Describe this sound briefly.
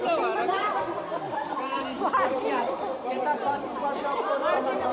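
Several people talking over one another in overlapping chatter, with no other distinct sound standing out.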